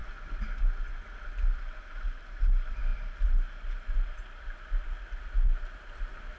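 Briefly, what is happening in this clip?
Steady rush of creek water cascading over rock.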